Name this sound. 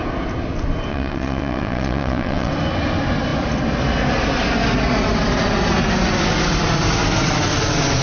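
engine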